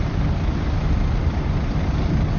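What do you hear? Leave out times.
Heavy marine diesel engines running with a steady low rumble.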